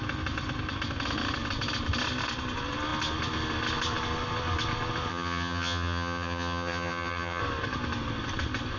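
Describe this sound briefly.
ATV engine running while the quad is ridden along a dirt trail, its pitch rising and falling with the throttle.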